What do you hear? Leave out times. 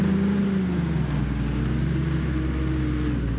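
Engine running.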